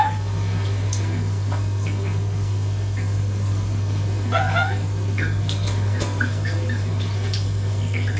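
Domestic cat meowing twice: a short meow at the start and another about four and a half seconds in, over a steady low hum.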